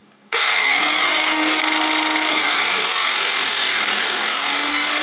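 A cordless 14.4 V chip-saw cutter (circular saw) starts suddenly about half a second in and runs loudly, cutting through a board. The motor's pitch sags around the middle of the cut under load and comes back up near the end, as the freshly rebuilt battery pack drives it.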